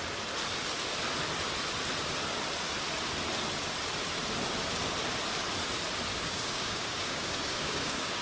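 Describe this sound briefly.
Rain falling steadily in a thunderstorm, an even, unbroken hiss with no distinct thunderclap.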